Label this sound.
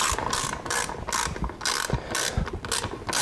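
ratchet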